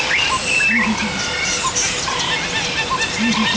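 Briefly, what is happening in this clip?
Wild birds calling over one another.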